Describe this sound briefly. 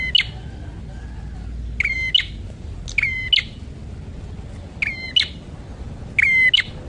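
Tailorbird calling.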